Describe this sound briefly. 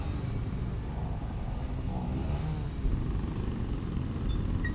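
A motorcycle's engine running as it rides in city traffic, a steady low rumble with brief swells in pitch as the throttle changes.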